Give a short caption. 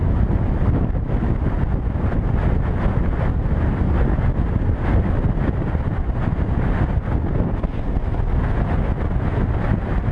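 Wind buffeting the microphone of a camera on a motorcycle cruising at road speed, a steady rumble with the engine and road noise mixed in underneath.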